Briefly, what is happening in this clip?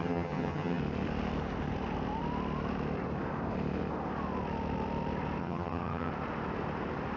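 EOS Quattro 280 cc four-stroke paramotor engine, belt-driven to a 140 cm propeller, running steadily under power in flight. It is a constant, even drone, with a faint higher whine that dips and rises again a few times.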